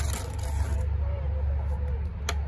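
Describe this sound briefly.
Steel mason's trowel on a concrete block: a scrape through mortar.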